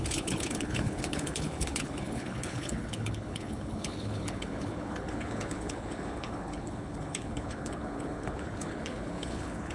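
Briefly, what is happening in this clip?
Hail falling: a dense, irregular patter of sharp little ticks and clicks as the pellets strike the window sill and the ground.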